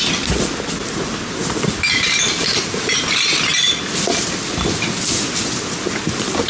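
Irregular clinks and rattles of dumped rubbish being picked up and handled in dry undergrowth, with rustling of leaves and twigs between them.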